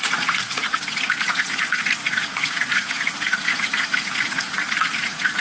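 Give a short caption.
Whole dorado fish deep-frying in hot oil in a pan: a steady sizzle, thick with small crackling pops of spattering oil.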